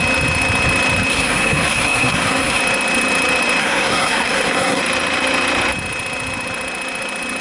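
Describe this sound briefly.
UVH-25EL electric unmanned helicopter in flight: the electric motor and rotor give a steady high whine.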